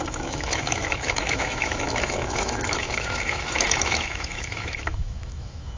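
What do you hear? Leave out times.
Water poured into a shallow plastic tub, in two pours.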